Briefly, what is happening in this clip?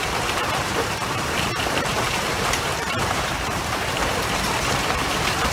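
Hailstorm: hailstones and rain pelting a concrete patio and patio table, a steady hiss dotted with many sharp clicks of stones striking.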